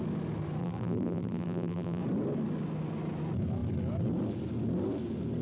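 A car engine idling steadily, with people talking over it.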